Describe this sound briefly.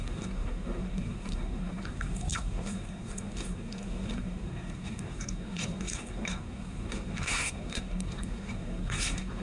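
Close-up chewing and biting of a meal of rice, bacon, scrambled egg and garlic, with scattered crunchy clicks and mouth sounds.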